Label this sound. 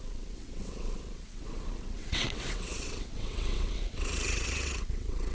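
cat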